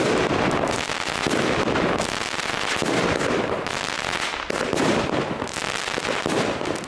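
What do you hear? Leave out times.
Klasek Best Price 30/16 firework battery, 16 shots of 30 mm calibre, firing its shells.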